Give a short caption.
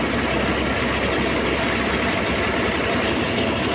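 Eicher 548 tractor running steadily under load, driving a 60 hp thresher that is threshing pigeon peas (arhar): a loud, unbroken mechanical noise with a constant low hum.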